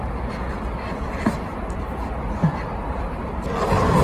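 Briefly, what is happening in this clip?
Handling noise from a nylon camera backpack as a strap is fed through it to hold a tripod: a few small clicks and taps.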